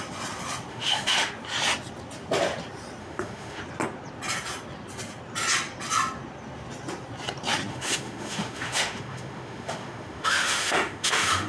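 Mason's trowel working mortar against brick: irregular scraping strokes with a few sharp clicks and taps.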